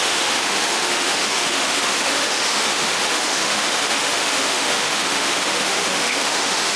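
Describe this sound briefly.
Steady outdoor background hiss.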